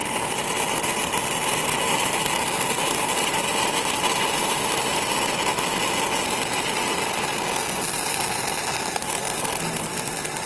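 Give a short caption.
Stick-welding arc from a 6010 electrode running a downhill root pass on beveled steel plate.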